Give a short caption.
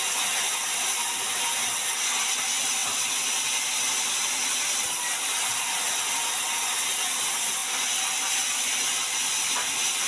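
Large band saw running, its blade ripping a long mahogany board lengthwise with a loud, steady hiss that keeps up without a break.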